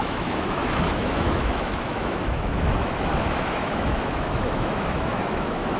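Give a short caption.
Shallow surf breaking and washing around the wading anglers' legs, a steady rush of water, with low wind rumble on the microphone.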